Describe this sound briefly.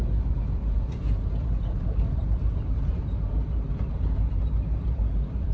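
Jeep driving: a steady, loud low rumble of engine and road noise.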